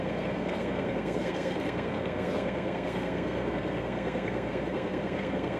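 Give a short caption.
Bobcat 320 mini excavator's diesel engine running steadily.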